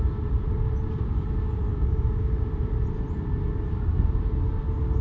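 Distant diesel locomotive running: a steady low rumble with an even hum over it.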